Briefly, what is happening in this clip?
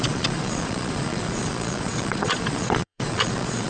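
Insects trilling in a thin, high, steady buzz that comes and goes, over faint outdoor background.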